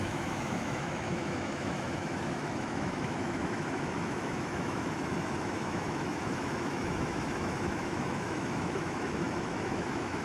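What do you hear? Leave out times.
2 HP paddlewheel aerators churning shrimp-pond water: a steady rushing splash with a faint steady hum underneath.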